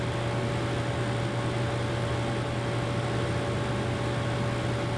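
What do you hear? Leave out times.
Shinco 12,000 BTU portable air conditioner running with its compressor on: a steady low hum under the rush of its fan.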